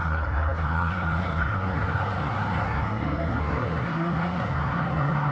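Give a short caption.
602 Crate Modified's GM 602 small-block Chevrolet V8 running hard at racing speed, heard from inside the cockpit. The pitch rises in three long sweeps as the car accelerates onto the straights and drops back as it lifts into the turns.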